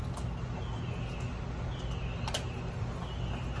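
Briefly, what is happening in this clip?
Clicks and metallic taps of a cordless drill-driver working a screw on an air compressor's electric motor cover.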